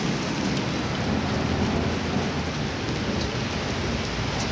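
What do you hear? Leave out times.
Rain falling steadily, with a few sharp drop hits close by.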